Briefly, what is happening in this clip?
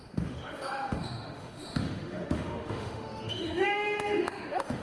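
Basketball dribbled on a hardwood gym floor, the bounces echoing in the hall, with short high squeaks from players' shoes and voices calling out on the court.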